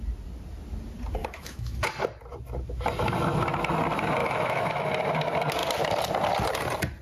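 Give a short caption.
Toy police cars, including small metal diecast ones, clattering, clicking and scraping against each other in a cardboard box as they are handled and picked out, with many sharp knocks.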